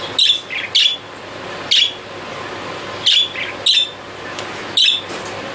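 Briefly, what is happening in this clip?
Budgerigar chirping.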